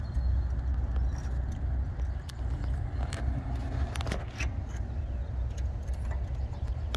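Scattered light clicks and taps of a hand and metal parts as a diesel fuel injector is worked back down into its bore, over a steady low rumble.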